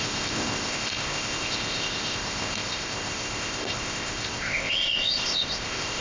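A songbird sings one short phrase of rising, warbling notes about four and a half seconds in, over a steady background hiss. A few faint sharp clicks come earlier.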